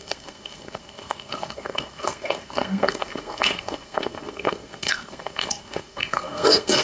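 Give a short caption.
Close-miked chewing and biting of crisp pizza crust: irregular crunches and wet mouth clicks, one after another.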